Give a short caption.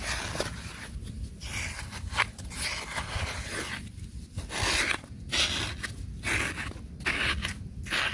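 A bare hand scraping and digging loose soil out of a small hole: irregular scratchy strokes of dirt being raked and pushed aside, with short pauses between them.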